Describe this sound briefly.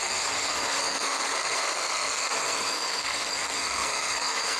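Kress 60 V cordless brushless electric hedge trimmer, powered from a backpack battery, running steadily while cutting a hedge. It makes an even motor whine with a constant high tone.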